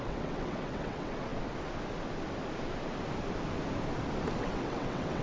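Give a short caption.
Ocean surf breaking and washing up a sandy beach: a steady rush of waves that swells and eases.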